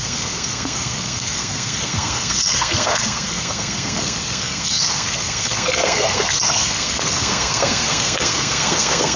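A bamboo pole dipping and splashing in shallow stream water as a bamboo raft is poled along, in a few separate strokes. A few sharp clicks come near the end.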